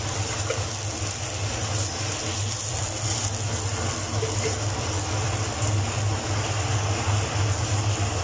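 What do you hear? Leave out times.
Blended chili paste sizzling steadily as it fries in oil in a wok, over a steady low hum.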